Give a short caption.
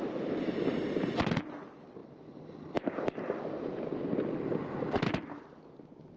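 Aerial fireworks going off.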